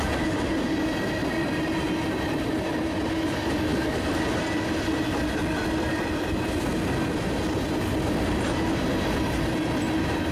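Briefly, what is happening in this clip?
Norfolk Southern mixed freight train's cars rolling past close by, a continuous loud rumble and clatter of wheels on rail with a steady ringing tone over it.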